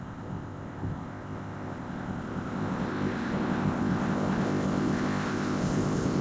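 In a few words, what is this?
freight train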